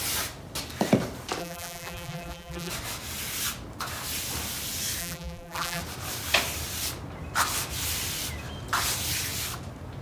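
Small metal hand trowel scraping and smoothing wet earthen floor mud, a mix of clay soil and sand, in a series of irregular strokes.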